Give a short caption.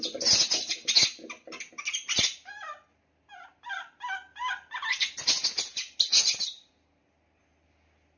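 Baby monkey cries.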